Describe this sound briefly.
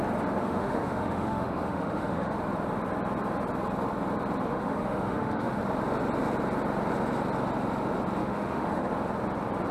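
Snowmobile engine running steadily under way.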